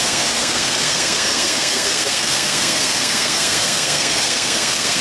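Minoh Falls, a tall waterfall, plunging into its pool with a steady, loud rush of water.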